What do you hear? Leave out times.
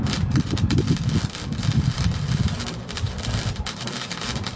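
Wire-feed welder crackling as it lays welds on a steel truck frame.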